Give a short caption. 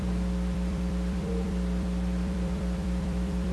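Steady electrical mains hum with several evenly spaced overtones, from the lecture's sound or recording system, at an even level throughout.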